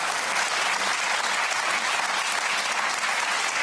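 Studio audience applauding, a dense, steady clapping that goes on without a break.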